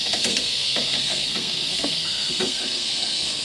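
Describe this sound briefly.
A steady, high-pitched drone of insects fills the background without a break, with a few faint knocks and rustles of bags being packed into a vehicle.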